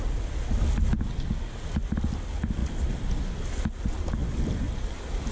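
Fast, silty river water rushing and splashing around an inflatable raft as the crew paddles forward, with heavy wind rumbling on the microphone. A few sharp knocks sound through it.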